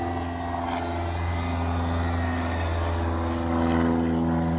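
Small quadcopter drone's propellers buzzing as it hovers low and descends onto its landing pad; the pitch of the motors shifts as it slows and settles.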